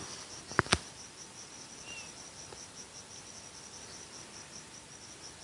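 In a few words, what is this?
chirping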